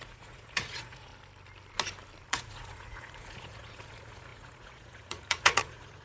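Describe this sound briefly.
A pot of goat offal, carrots and onion stewing in milk, sizzling and bubbling over the heat. A metal spoon clinks and scrapes against the aluminium pot with short sharp knocks as the stew is stirred. A steady low hum runs underneath.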